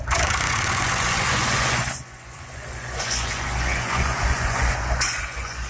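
Diesel tractor engine running close by, a steady low throb, with loud rushing noise over it for the first couple of seconds and again near the end.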